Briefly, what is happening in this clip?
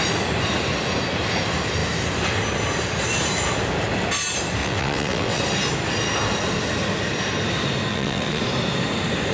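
Intermodal freight cars of a CSX train rolling past: a steady rumble of steel wheels on rail, with a few sharp wheel clacks and a faint high wheel squeal at times.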